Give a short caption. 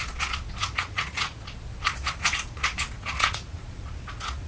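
A 4x4 puzzle cube being turned by hand: faint plastic clicks and clacks of its layers turning, in quick irregular flurries with short pauses between them.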